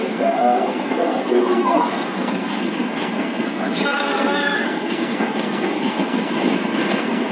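Cirebon Ekspres passenger train's carriages rolling past the platform, a steady rumble of wheels on the rails, with a short horn-like tone sounding about halfway through.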